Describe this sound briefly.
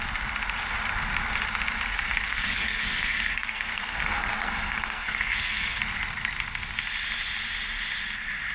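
Wind rushing over an action camera's microphone under an open parachute canopy.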